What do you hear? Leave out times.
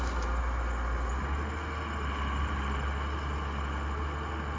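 Hyundai Robex 200 LC excavator's Cummins 6BT5.9 six-cylinder diesel running steadily as the machine works, a low drone with a few faint clicks.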